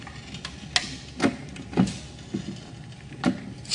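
Hand-operated shop press being worked to bring its ram and a socket down onto an aluminium spar fitting to bend it: a series of sharp clicks and knocks from the handle strokes, one about every half second to second, with a couple of short creaks.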